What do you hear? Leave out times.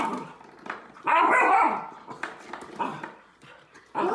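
Puppy barking in short pitched yaps.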